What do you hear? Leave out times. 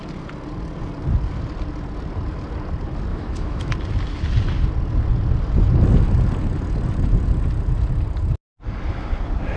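Wind buffeting the microphone while riding a bicycle, with a steady hum underneath.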